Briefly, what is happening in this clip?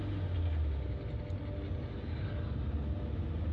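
Car engine and road noise heard from inside the cabin while driving: a steady low rumble that grows slowly louder.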